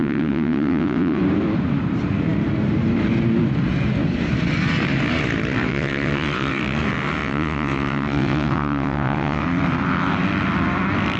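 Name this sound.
motorcycle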